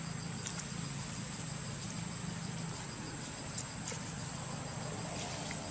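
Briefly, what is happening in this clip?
Insects droning in the forest with one steady high-pitched tone, over a constant low rumble.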